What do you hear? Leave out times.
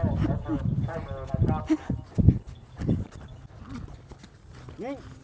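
Footsteps and footfalls crunching and thudding on dry straw stubble as a person and elephants move across the ground.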